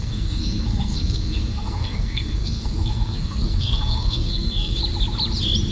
Beitou, Taipei - In the temple square
Environmental sounds, In the temple square, Sony PCM D50 + Soundman OKM II
台北市 (Taipei City), 中華民國, 22 June 2012, 07:05